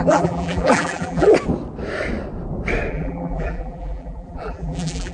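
A man grunting and gasping as he throws himself down to the floor, then breathing hard in short, fading breaths.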